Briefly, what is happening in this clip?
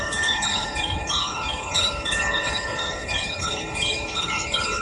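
Koshi chimes, bamboo-tube wind chimes swayed by hand so the clapper inside strikes the tuned metal rods, giving many overlapping ringing notes.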